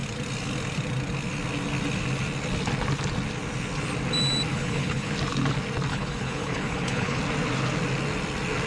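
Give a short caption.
Mountain bike rolling steadily along a dirt and concrete forest trail: the constant rush of tyre noise, drivetrain and wind on the handlebar-mounted camera's microphone.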